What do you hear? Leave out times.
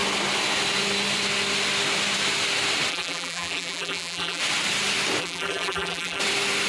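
Band sawmill and its hydraulic log carriage running: a steady, loud machinery din with a constant low hum underneath.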